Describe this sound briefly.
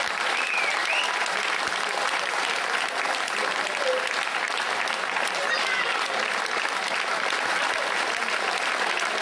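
Large audience applauding steadily and without a break, with a few short calls or whistles rising above the clapping.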